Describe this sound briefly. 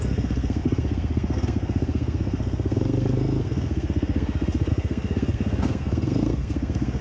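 KTM dirt bike engine running at low revs with repeated throttle blips.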